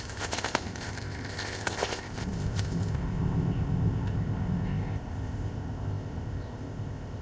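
Crinkling and crackling from handling food and kitchenware for about three seconds, with a couple of sharp clicks, then cutting off abruptly, over a steady low hum.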